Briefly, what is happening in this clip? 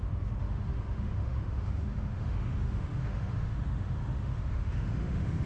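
Steady city street traffic noise: a constant low rumble of passing vehicles.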